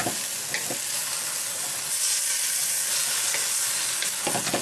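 Vegetables with a little water and oil sizzling steadily in a carbon-steel wok over high heat. A bamboo spatula scrapes and stirs them against the wok a few times just after the start, then in quicker, regular strokes near the end.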